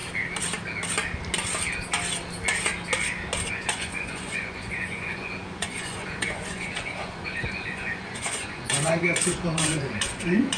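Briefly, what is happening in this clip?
Steel spoon scraping and clinking against a stainless steel plate in repeated short strokes as it gathers the last bits of food.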